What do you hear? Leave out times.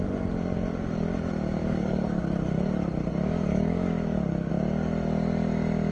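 Honda CRF250 four-stroke single-cylinder dirt bike engine through a DEP System 7 exhaust.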